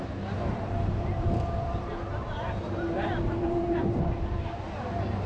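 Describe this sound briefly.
A spinning gondola ride running with a low rumble and a steady mechanical hum that fades in and out, under scattered voices of other riders and visitors.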